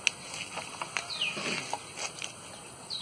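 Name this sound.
bird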